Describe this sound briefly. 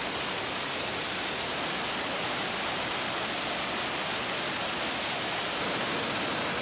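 Steady, loud rush of a waterfall swollen with muddy rainy-season water, pouring over a rock ledge and crashing onto boulders below.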